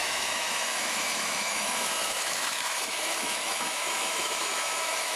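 Electric drill with a paddle mixer running steadily at speed, churning a stiff hydraulic lime mortar in a plastic bucket: a loud, even motor whine over gritty churning.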